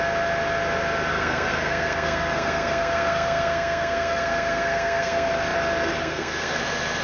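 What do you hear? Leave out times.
Fire engine's pump running steadily: a constant whine over a rushing noise.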